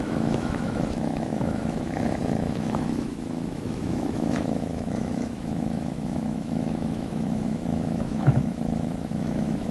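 Kitten purring steadily and faintly, with a couple of small clicks partway through.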